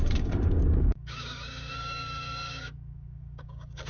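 DAF lorry's diesel engine running at idle, stopping abruptly about a second in as it is switched off at the key. A quieter steady hum and whine follows, and a few light clicks near the end as a driver card goes into the tachograph slot.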